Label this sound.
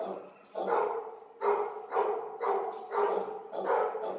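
dog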